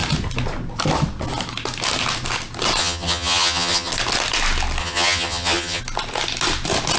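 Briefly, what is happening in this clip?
Silver foil wrapper crinkling and tearing as gloved hands open it and pull out the card, in irregular crackling bursts.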